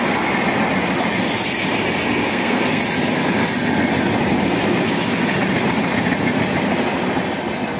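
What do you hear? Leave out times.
Express train hauled by an electric locomotive passing close by at speed.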